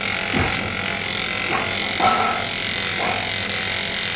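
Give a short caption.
Handheld electric vibrating massager running with a steady buzz while it is held against a cat.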